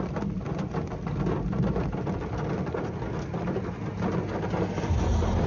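Rain falling on a parked car, heard from inside as a steady hiss with many small drop hits on the roof and glass. A low rumble of thunder swells about five seconds in and fades just before the end.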